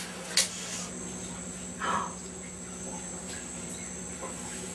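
A steady high-pitched insect trill that starts about a second in, over a low steady hum. There are a few short scrapes near the start and a brief louder sound about two seconds in.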